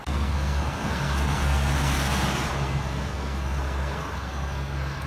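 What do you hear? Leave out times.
Street traffic.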